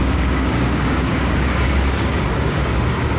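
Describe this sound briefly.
Steady low rumble of city traffic, with a few short, faint rustles as basil leaves are picked from potted plants.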